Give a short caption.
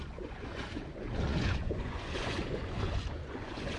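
Wind buffeting the microphone in gusts over shallow seawater lapping.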